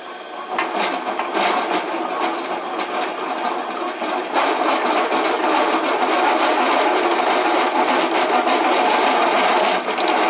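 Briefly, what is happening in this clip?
Drill press running at low speed while a step drill bit (unibit) cuts through a metal bracket held in a vise, enlarging its hole to bolt size.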